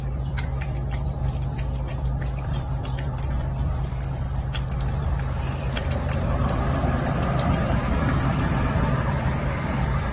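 A cat chewing wet food, with small wet clicks and smacks, over a steady low hum and faint bird chirps. A broad rush of noise swells in about halfway through.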